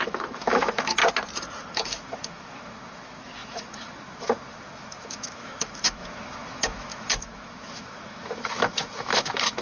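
Scattered sharp clicks and light rattling of a plastic ABS wheel-speed sensor cable connector being handled and pushed onto its bracket on the suspension strut. The clicks come in clusters about half a second in and again near the end.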